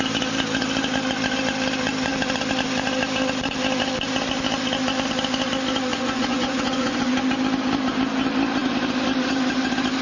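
Vintage Scott motorcycle's water-cooled two-stroke twin engine running steadily on the stand, not revved.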